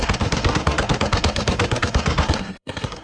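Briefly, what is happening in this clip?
Rapid, continuous machine-gun fire.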